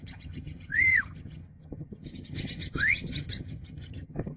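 Loud recall whistles for a free-flying pet parrot: an arched whistle that rises and falls about a second in, a quick rising whistle about three seconds in, and another arched whistle near the end. Between the whistles there is a rapid high buzzy trill, with a low wind rumble on the microphone underneath.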